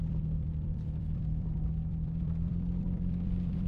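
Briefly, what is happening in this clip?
A vehicle driving at a steady pace, its engine giving a steady low drone.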